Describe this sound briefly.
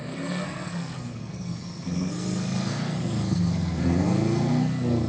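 Subaru Impreza rally car engine revving hard and falling back over and over as it is thrown through a tight slalom, with tyres squealing at times.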